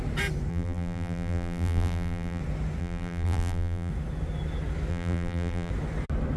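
Steady low drone of a 1990s Maruti Omni van's small three-cylinder petrol engine, heard inside the cabin while cruising at about 70–80 km/h, mixed with road and wind noise. A few short rushes of noise come through, and the sound breaks off for an instant near the end.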